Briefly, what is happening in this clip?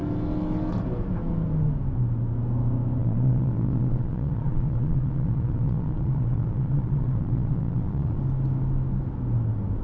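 Cabin sound of a Chery Tiggo 8 Pro Max SUV on the move: a steady engine hum with tyre and road noise.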